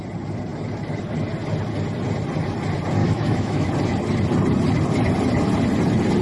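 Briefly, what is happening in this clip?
Low rolling rumble of a heavy vehicle, growing steadily louder as it approaches.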